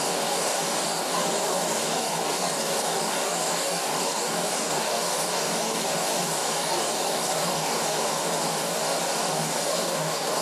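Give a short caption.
Diesel injection pump test bench running steadily, driving an Isuzu 4JB1 distributor-type injection pump during calibration: an even, unbroken mechanical running noise.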